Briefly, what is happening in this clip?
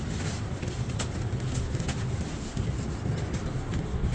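Hands crushing and rubbing dry, crumbly sand-cement chunks into a pile of grit: a steady gritty crunching with scattered sharp crackles.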